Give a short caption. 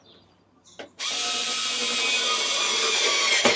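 A cordless electric screwdriver drives a screw through the postbox.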